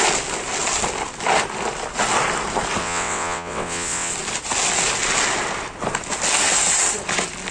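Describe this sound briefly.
A stiff, porous car sponge loaded with thick soap foam being squeezed and kneaded by hand, the suds crackling.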